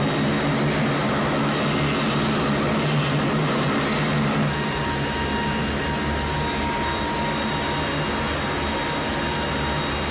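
Lockheed C-130J Super Hercules's Rolls-Royce AE 2100 turboprop engines running on the ground, a loud steady drone with a low propeller hum. A steady whine joins about five seconds in.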